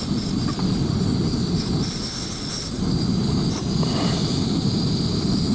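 Small screw-on gas canister camping stove burning with a steady roar under a pot of boiling water. The roar dips briefly about halfway through while the valve is being worked.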